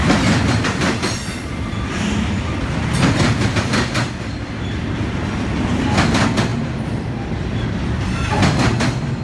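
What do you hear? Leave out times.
Double-stack container train of well cars rolling past at a steady pace: a continuous low rumble of steel wheels on rail.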